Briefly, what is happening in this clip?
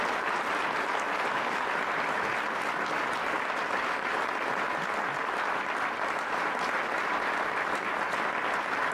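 Audience applauding steadily: a dense clapping of many hands that starts at full strength and holds at an even level.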